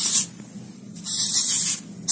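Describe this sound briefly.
Dry pastel being rubbed into sketchbook paper by hand.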